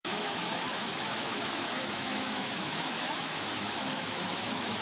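Steady rush of water running over rocks into the elephant pool, with a faint murmur of voices underneath.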